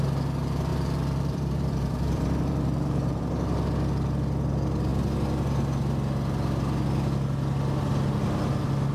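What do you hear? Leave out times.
Vibratory plate compactor running steadily at work, its engine and vibrating plate making a loud, even drone as it compacts a gravel surface.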